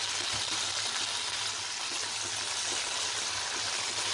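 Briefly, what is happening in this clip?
Chopped tomatoes, coriander stems and dried red chillies sizzling in hot oil in a kadhai as they are stirred with a wooden spatula: a steady hiss with faint small crackles.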